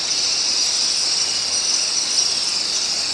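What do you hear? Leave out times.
A dense, steady, high-pitched chorus of chirping and chirring that never pauses.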